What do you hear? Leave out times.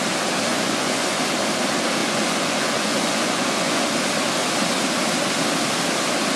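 Steady rush of Shell Creek's waterfall running in high flow, an even wash of falling water that does not change.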